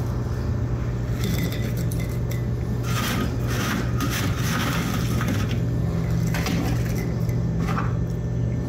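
Coon-striped shrimp being loaded by hand into a jar of cure: faint, scattered knocks, clinks and rustles against the jar, with a steady low hum underneath.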